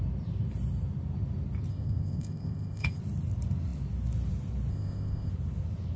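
Cooking utensils clinking, with one sharp clink about two and a half seconds in and a short run of lighter clinks near the end, over a steady low rumble.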